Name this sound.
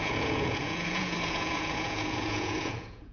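blender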